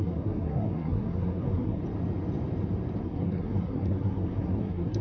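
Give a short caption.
Steady jet airliner cabin noise in flight: the turbofan engines and rushing air heard from a window seat beside the wing.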